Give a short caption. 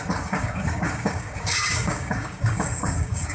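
Freight train of fuel tank wagons rolling past.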